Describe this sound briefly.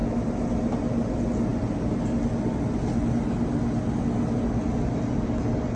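Steady low hum of commercial kitchen machinery, with a few faint light clicks.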